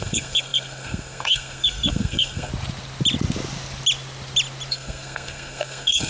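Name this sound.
bird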